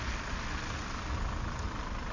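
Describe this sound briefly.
Bantec Cordo Leaves camper van running at low speed across a parking lot, a steady low engine-and-road rumble.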